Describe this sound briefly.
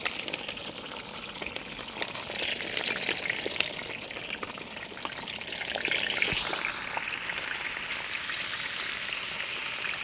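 Fried grey mullet sizzling in hot coconut oil on banana leaves in a wide pot: a steady frying hiss with many small crackles and pops.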